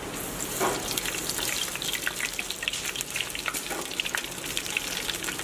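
Aloo tikki burger patties deep-frying in hot oil in an electric deep fryer. There is a sudden rush of sizzling about half a second in as they go into the oil, then steady sizzling with many crackling pops.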